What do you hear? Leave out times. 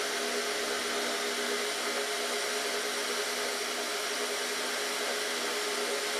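Metal-cutting bandsaw switched on.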